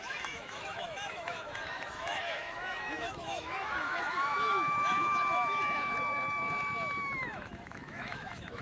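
Outdoor sideline shouting from spectators and players at a youth soccer match, with one long, steady, high-pitched call held for about three seconds near the middle.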